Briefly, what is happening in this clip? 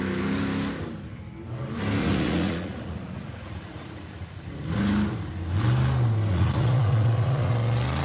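Mega truck's engine revving hard in repeated bursts, its pitch climbing and falling with each stab of the throttle, in loud surges.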